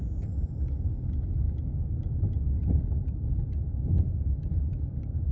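Car cabin noise while driving: engine and tyres give a steady low rumble, with faint light ticking about three times a second.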